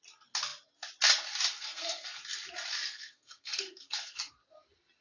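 Crisp fried papad being bitten and chewed close to the microphone: a dense run of crackling crunches for about two seconds, then a few single crunches.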